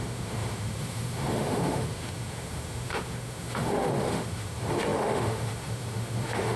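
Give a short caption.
High-density polyethylene canoe hull being hauled out and dragged over wooden dock boards: a series of irregular scrapes and knocks as the plastic slides and bumps on the wood.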